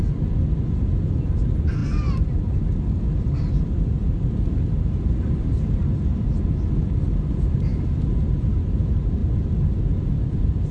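Steady low rumble of jet airliner engines and rushing air, heard from inside the cabin during the climb after takeoff.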